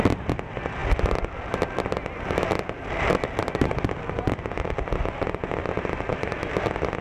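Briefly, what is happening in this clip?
Fireworks finale barrage.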